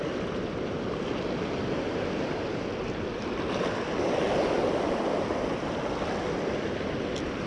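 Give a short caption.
Ocean surf washing up the beach and over the coral reef rocks.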